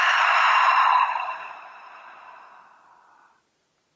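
A woman's long, audible exhale, a big sigh let out that starts loud and fades away over about three seconds.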